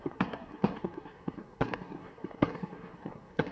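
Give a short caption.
Fireworks going off.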